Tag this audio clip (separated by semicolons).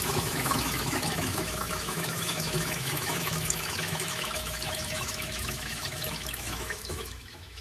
water; bathroom; faucet; running; sink; drain